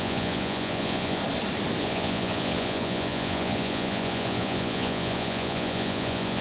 Königsheide, Südostallee, Berlin - ground water treatment plant
different part/position of the plant (using a 4m boom pole over the fence)
(Tascam DR-100 MKIII, SuperLux S502 ORTF)